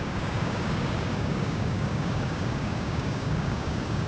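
Steady rush of surf and wind, with a heavy low rumble.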